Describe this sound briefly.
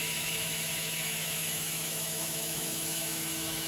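CNC machining centre spindle at 9,739 rpm driving a 10 mm four-flute WIDIA WCE4 solid carbide end mill through stainless steel in a high-speed trochoidal contour cut, 30 mm deep. It makes a steady whine over a hiss, with no change in pitch.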